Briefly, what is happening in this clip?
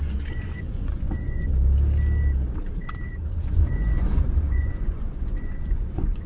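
Low engine and road rumble inside the cabin of a 2006 Mitsubishi Pajero iO with a 2.0-litre GDI petrol engine, under way.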